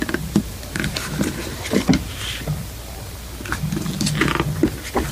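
Glossy booklet pages being handled and turned by hand: scattered faint crinkles and clicks of paper, with a sharper snap about two seconds in and a cluster of rustling as a page turns about four seconds in.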